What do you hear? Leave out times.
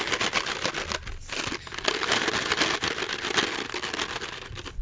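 Small red cardboard box handled close to a microphone: a dense run of crinkles, rustles and small clicks.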